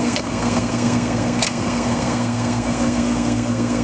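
Sharp clicks about half a second and one and a half seconds in as an air-conditioner disconnect box is opened and its pull-out fuse block is pulled, over a constant low electrical hum of running machinery.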